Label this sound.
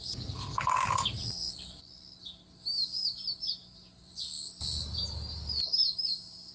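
microwave oven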